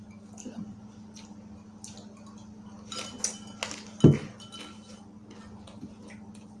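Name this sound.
tableware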